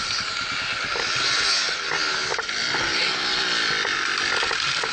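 Dirt bike engine running, revving up and down a few times while the bike is bogged down in deep snow, with a few sharp knocks.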